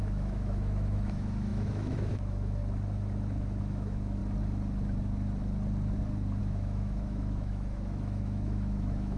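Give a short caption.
Small outboard motor running steadily under way, driving a wooden canoe through the water.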